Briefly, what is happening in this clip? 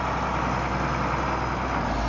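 Case 2670 four-wheel-drive tractor's Case 504 six-cylinder diesel engine running steadily as the tractor drives on the road.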